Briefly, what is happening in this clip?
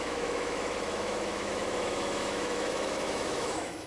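Mammut Select VMK 250 CNC 601 multi-needle double lock chainstitch quilting machine stitching.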